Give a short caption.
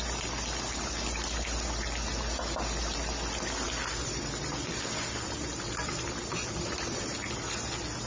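Pork ribs simmering in a soy-based braising sauce in a pan, a steady bubbling.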